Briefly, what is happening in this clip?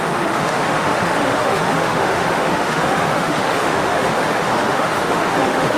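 Heavy rain falling steadily, an even hiss with a few single drops ticking through it now and then.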